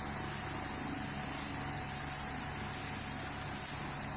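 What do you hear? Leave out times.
Helicopter running on the ground with its rotor turning: a steady high turbine whine over the low beat of the rotor.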